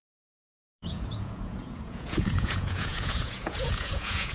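Silence for about the first second, then a low rumble. From about two seconds in, the fast, pulsing ratchety whirr of a fishing reel being cranked while fighting a fish that soon comes unhooked.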